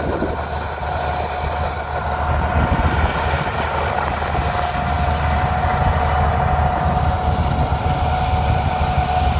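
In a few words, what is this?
bulldozer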